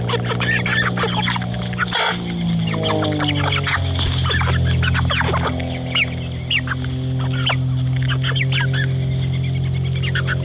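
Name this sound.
chicken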